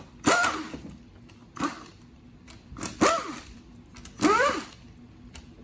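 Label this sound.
impact wrench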